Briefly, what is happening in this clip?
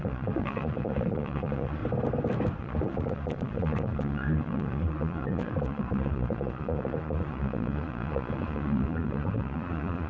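Local electric train running at speed, heard from inside the carriage: a steady rumble of wheels on the rails with frequent small rattles and clicks from the car.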